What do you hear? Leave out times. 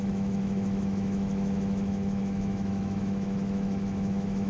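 Gyroplane engine running steadily in flight, heard from inside the cockpit, with an even droning tone.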